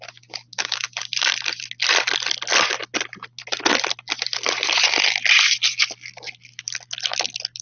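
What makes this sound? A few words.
card pack wrapper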